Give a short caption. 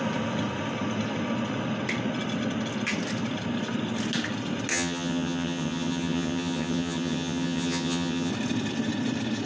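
Eggs being cracked and separated by hand.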